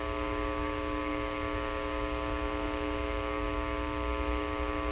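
Steady electrical hum on the soundtrack: an unchanging buzz with many even overtones over a deep low hum, with no change in level throughout.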